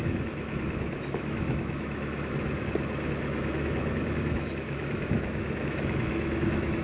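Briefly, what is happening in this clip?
Ford F350's 7.3-litre Powerstroke turbo-diesel V8 running at low revs, steady, as the heavy truck crawls up a rocky grade in its lowest gear. It grows gradually louder as the truck approaches.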